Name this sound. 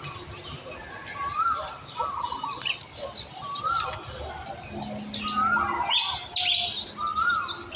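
birds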